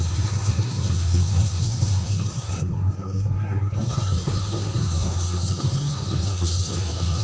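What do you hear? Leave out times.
Hand-pump pressure spray bottle misting water.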